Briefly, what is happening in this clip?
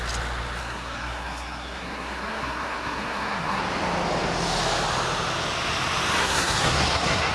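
Road traffic passing over a bridge.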